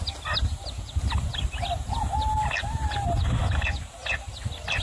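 Jungle bush quail calling: a rapid run of short, high, down-slurred chirps. A brief wavering lower whistle comes about two seconds in, and a low rumble runs underneath.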